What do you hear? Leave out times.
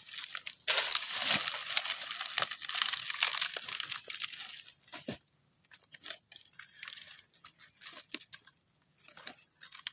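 Fresh green palm fronds rustling and crackling as they are handled, woven and pulled tight by hand, in busy irregular bursts.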